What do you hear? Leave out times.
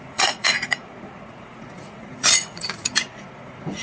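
Chopsticks clicking on a ceramic plate and spices dropping into a stainless-steel pressure vessel, as scattered light taps.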